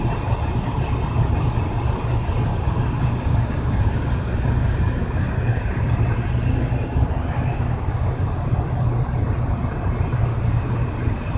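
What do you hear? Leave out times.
Brushless electric motor and propeller of an FMS J3 Cub RC plane droning steadily in flight, over a steady low rumble.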